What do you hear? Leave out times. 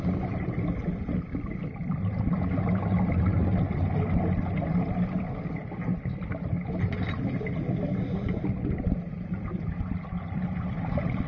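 Underwater sound around scuba divers on a pool bottom: a steady low rumble, with now and then a short gurgling hiss of exhaled bubbles from a regulator.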